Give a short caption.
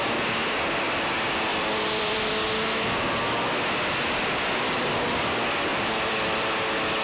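Model plane's motor and propeller running in flight, heard from a camera mounted on board, under a loud steady rush of airflow on the microphone. A faint whine shifts up and down in pitch as the motor's speed changes.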